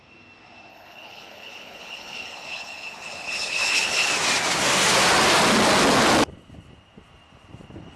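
F-35C Lightning II jet engine: a high steady whine with rushing jet noise that grows steadily louder, peaks about four and a half to five and a half seconds in, then cuts off suddenly, leaving a fainter whine.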